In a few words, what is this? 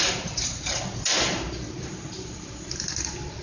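cat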